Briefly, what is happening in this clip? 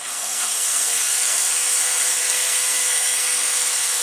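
Corded electric drill boring holes through a wooden board, its motor whining at high speed.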